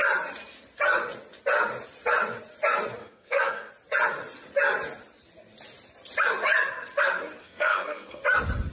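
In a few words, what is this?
dog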